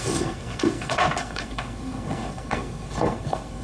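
Books being pulled from a tightly packed shelf: a string of short knocks, scrapes and rustles of books against each other and the wooden shelf, the sharpest knock about a second in.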